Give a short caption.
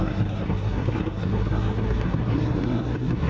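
BMW R1250 RT's boxer-twin engine running under way, heavily buffeted by wind on the microphone.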